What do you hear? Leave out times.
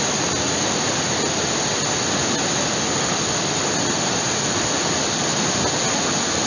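Waterfall pouring onto rock: a steady, even rushing of falling water, with a constant high hiss above it.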